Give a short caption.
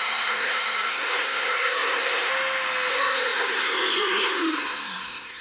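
TASP MMD002 130 W rotary tool spinning free with no load, a steady motor whine.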